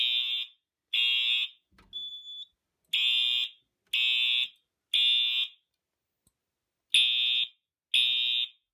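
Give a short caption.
Fire alarm horn sounding the temporal-three (code 3) evacuation pattern.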